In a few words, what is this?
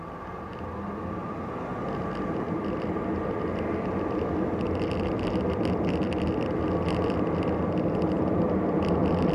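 car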